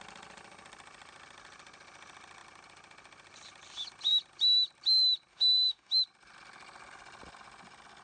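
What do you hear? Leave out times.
Wilesco model steam engines running under steam, a steady hissing chuff of small cylinders and spinning flywheels.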